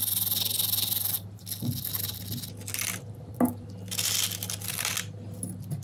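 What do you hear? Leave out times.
Gloved hands scraping, rubbing and clicking small metal parts of an old electric drill while cleaning them, over a low steady hum.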